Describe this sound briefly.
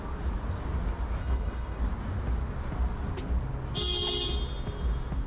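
Steady city street traffic noise with a low rumble, and a vehicle horn sounding.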